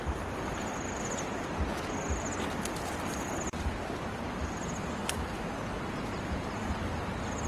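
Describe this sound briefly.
Insects chirping.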